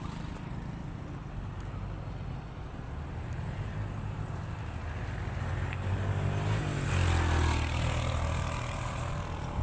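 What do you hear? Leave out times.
Road traffic: motor vehicles passing over a steady engine hum.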